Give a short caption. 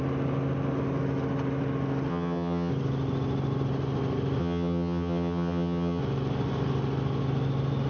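Helicopter in flight heard from inside the cabin: a steady, loud drone of engine and rotor.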